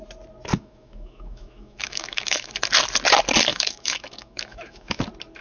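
A single sharp click about half a second in, then the plastic wrapper of a baseball card pack being torn open and crinkled for about two seconds, loudest in the middle, with a few lighter crackles after as the cards come out.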